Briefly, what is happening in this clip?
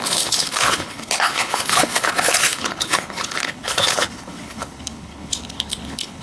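Hot Wheels blister packaging being torn open by hand.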